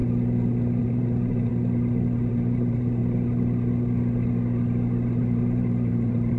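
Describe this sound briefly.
Low, steady electric hum of the reef tank's pump motors, carried through the water and picked up by the camera in its underwater housing.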